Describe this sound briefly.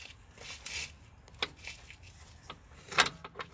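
Scattered clanks and knocks as a new brake shoe on a semi truck's drum brake is worked onto its anchor pin.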